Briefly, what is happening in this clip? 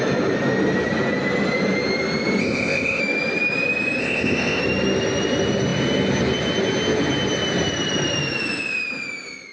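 Kolibri micro gas turbine engine for jet drones starting up on a test bench.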